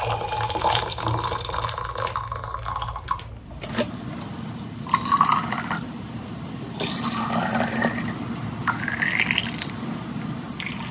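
Just-boiled water poured from an electric kettle into glass jars, one jar after another, to sterilize them. There is a pour of about four seconds, then three shorter ones, and the pitch of each rises as the jar fills.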